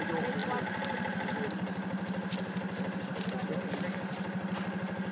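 An engine idling steadily with a rapid, even pulse. A few faint squeaks sound in the first second, and a few light ticks come in the later half.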